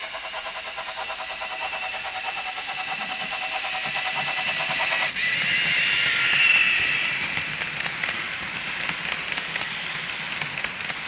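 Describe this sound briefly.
Märklin H0 model train running on the layout's track.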